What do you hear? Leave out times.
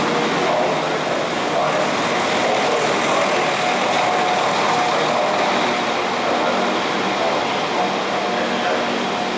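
Northern Class 195 diesel multiple unit pulling into a platform.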